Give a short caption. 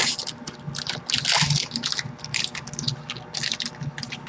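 Plastic wrapper of a trading-card pack crinkling as hands open it and handle the cards.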